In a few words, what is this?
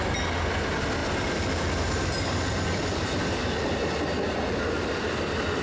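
train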